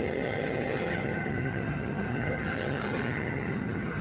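Intermodal freight cars carrying highway trailers rolling past at close range: a steady rumble of steel wheels on rail, with a faint thin high squeal from the wheels above it.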